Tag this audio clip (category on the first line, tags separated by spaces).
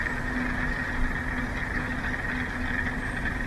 Soundscapes > Nature
modified-soundscape sound-installation nature data-to-sound soundscape Dendrophone phenological-recording